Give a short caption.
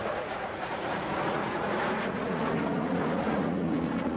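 Two USAF Thunderbirds F-16 Fighting Falcon single-engine fighter jets flying past together.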